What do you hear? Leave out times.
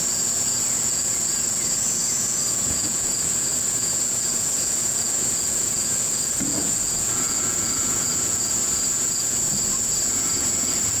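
Steady chorus of insects: one high continuous trill with an evenly pulsing chirp a little lower.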